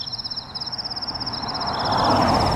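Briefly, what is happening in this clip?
Night ambience of crickets chirring in fast, pulsing high trills.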